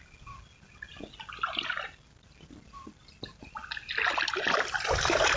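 Hands splashing and sloshing through shallow muddy water, groping for fish. Brief light splashes come about a second or two in, then a louder, longer stretch of splashing in the last couple of seconds.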